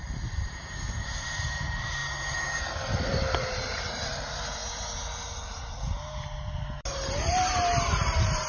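Electric ducted fan of a radio-controlled E-flite F-35, a brushless motor on a 6S LiPo, whining steadily as the model jet flies past. The whine's pitch sags, rises again about five and a half seconds in, then cuts off abruptly and returns louder with a quick rise and fall.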